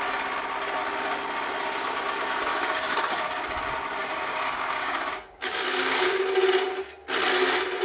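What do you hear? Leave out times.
Wood lathe spinning a blank while a tungsten carbide square cutter on a Robert Sorby Turnmaster shears off shavings, turning the blank down to round.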